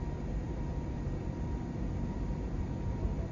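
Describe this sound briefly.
Steady cabin noise inside an airliner in flight: the even roar of the engines and airflow, with a thin steady tone running through it.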